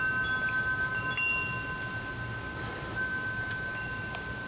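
Homemade three-tube metal wind chime ringing faintly: three notes hang on together and slowly die away, renewed by light taps of the striker about one and a half seconds in, again near three seconds, and once more near the end.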